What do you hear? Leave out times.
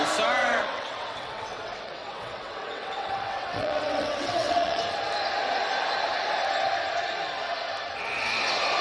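Noise of a packed gym crowd at a basketball game, with voices shouting over it and a basketball bouncing on the court.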